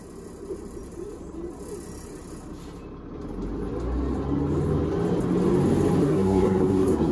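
Cummins ISL diesel inline-six of a New Flyer D40LF transit bus, heard inside the cabin near the rear: a low rumble at first, then from about three and a half seconds in the engine note climbs and grows louder as the bus accelerates.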